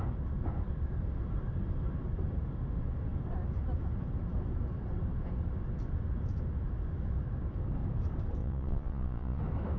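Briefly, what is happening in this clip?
Steady running rumble of a commuter electric train heard from inside the carriage, wheels rolling on the rails. Faint passenger voices sit underneath.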